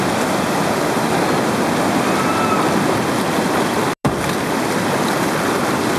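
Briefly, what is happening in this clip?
Whitewater of a mountain river rapid rushing over boulders, a loud steady wash of water.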